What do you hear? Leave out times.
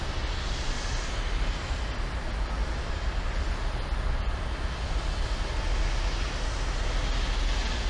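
Steady outdoor background noise with a strong low rumble, with crows cawing.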